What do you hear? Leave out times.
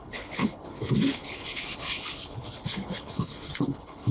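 Rigid foam insulation boards rubbing, knocking and scraping against wooden floor joists as they are pressed into place and worked back out.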